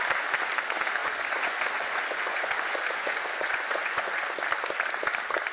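Large crowd applauding: dense, steady clapping that eases off slightly toward the end.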